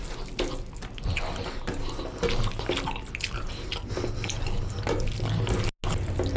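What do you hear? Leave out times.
Close-miked chewing and biting of mutton curry and rice: a dense run of small mouth clicks and smacks.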